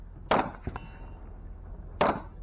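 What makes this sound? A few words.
rifle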